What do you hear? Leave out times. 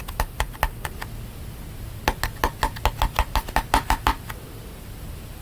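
Fingertips tapping rapidly on a white labelled container, close to the microphone.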